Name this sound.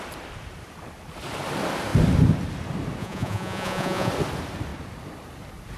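sea waves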